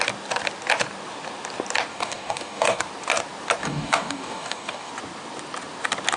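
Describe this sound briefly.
Keys on an MSI CX640 laptop's island-style keyboard being pressed one at a time, a stream of light clicks at an uneven pace.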